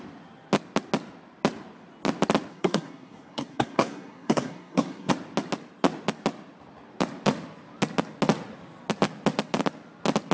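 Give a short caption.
Aerial fireworks going off.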